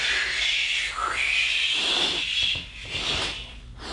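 A man's long, forceful exhalation through the mouth, a steady hiss of air emptying lungs filled by a full breath taken into the belly, then the mid-chest, then the upper chest. It weakens about three seconds in and tails off near the end.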